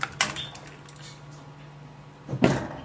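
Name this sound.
eggshells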